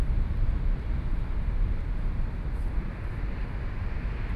馬卡巴嗨公園, Taitung City - Evening sea
In the sea embankment, Sound of the waves, Dogs barking, Traffic Sound Binaural recordings, Zoom H4n+ Soundman OKM II
Taitung County, Taiwan, January 2014